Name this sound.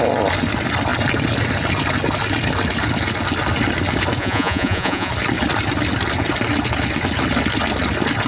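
water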